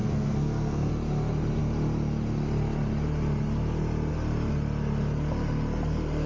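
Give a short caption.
Off-road utility vehicle's engine running steadily, its pitch wavering a little as the throttle changes.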